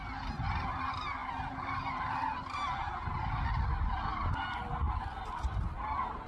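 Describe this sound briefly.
A flock of common cranes calling in flight, many trumpeting calls overlapping continuously, over a low rumble.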